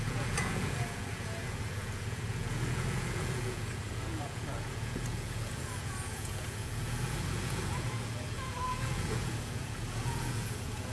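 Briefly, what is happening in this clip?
Jeep Wrangler TJ engine running low and steady as it crawls slowly down a rocky trail, with occasional light clicks and crackle from the tyres working over rock and gravel.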